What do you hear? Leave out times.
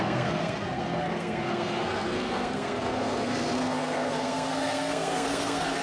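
A pack of IMCA stock cars' V8 engines running hard on a dirt oval, a dense, loud, continuous drone of several engines at once, their pitch rising and falling as drivers get on and off the throttle through the turns.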